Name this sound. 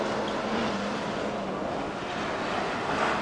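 wind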